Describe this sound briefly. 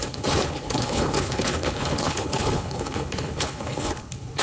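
Irregular clicks, knocks and clatter of hard objects being handled.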